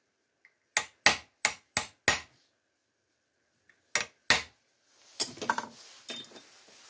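Hammer tapping a centre punch into a metal plate held in a vise, marking hole centres for drilling: sharp metallic strikes in three groups of two, five and two. Then a couple of seconds of clatter as tools are handled and set down on the bench.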